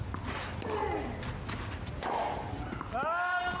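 Tennis balls struck with rackets in a clay-court rally: two sharp hits about a second and a half apart, each followed by a short grunt. Near the end a loud shouted voice.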